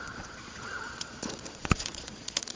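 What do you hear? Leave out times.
Small campfire of dry sticks crackling, with irregular sharp pops and snaps.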